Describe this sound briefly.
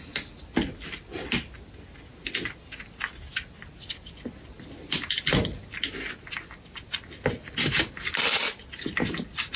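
Plastic clicks, scrapes and rustles of a Makita DF001G drill-driver's motor, circuit board and wiring being worked loose from its plastic housing half.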